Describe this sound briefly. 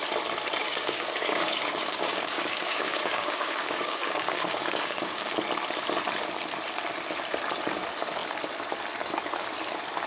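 Hot rendered suet bubbling and frying raw meat chunks in a stainless pressure-cooker pot.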